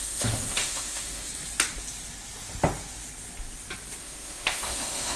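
Arborio rice sizzling in butter and olive oil in a wok while it is stirred with a wooden spoon, a steady hiss broken by a few sharp knocks. This is the toasting stage of risotto, coating every grain with fat before any liquid goes in.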